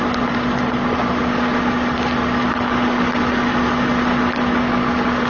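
Car rolling slowly over gravel with its engine running: a steady engine hum under the crunch of the tyres, with a few scattered small pops and ticks.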